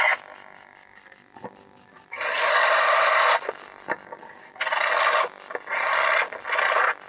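Cordless drill turning a circle cutter that scrapes through a thin white sheet in separate bursts: a brief one at the start, a longer one of about a second, then three shorter ones close together.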